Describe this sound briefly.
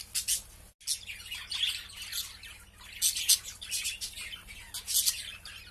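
Caged budgerigars chirping and chattering in quick runs of short, high chirps, over a steady low hum.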